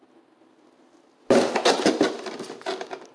snd box smash stuck
Sound of a box being smashed into